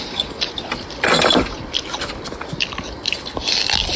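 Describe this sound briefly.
Crisp apple being bitten and chewed close to the microphone.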